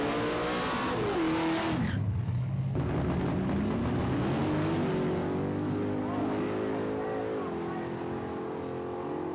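Drag racing cars, a Mustang among them, at full throttle on the strip. The engines rev high and fall away about one and a half seconds in, then climb steadily as the cars run down the track, with a gear change about three-quarters of the way through.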